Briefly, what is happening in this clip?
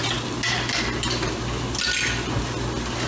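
Kitchen utensils and a container being handled on a counter while cornstarch is measured: a few short clinks and rustles.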